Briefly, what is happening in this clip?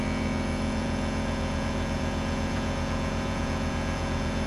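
Portable generator powering a worn-out electric air compressor, a steady running hum with a fast even pulsing underneath, while a truck tire is filled slowly through an air chuck.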